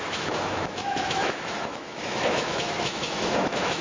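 Rapid paintball marker fire from several guns during a speedball game, a dense irregular run of sharp pops with paintballs smacking the inflatable bunkers.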